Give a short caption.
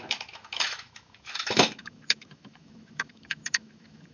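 Hard plastic parts of a vintage toy robot being handled and pulled apart: a string of light clicks and clatters.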